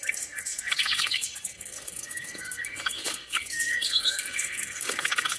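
European robin nestlings begging for food: bouts of rapid, high-pitched chirping come several times, with short thin whistled notes between them.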